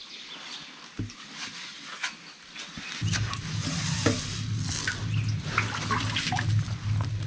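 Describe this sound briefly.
Magnet on a rope hauled up out of the water in a concrete-lined well: water drips and splashes with scattered knocks.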